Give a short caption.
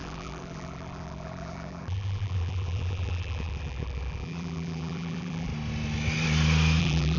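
Motorcycle engines accelerating through hairpin bends, the engine note rising in pitch.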